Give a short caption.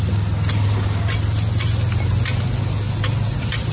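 Meat burger patties sizzling on a flat steel griddle, with a metal spatula clicking and scraping against the plate many times.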